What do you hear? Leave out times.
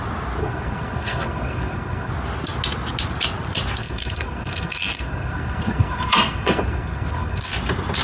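Hand ratchet clicking in short, irregular runs.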